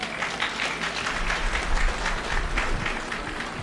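Audience applauding, the clapping building over the first two seconds and then tapering off.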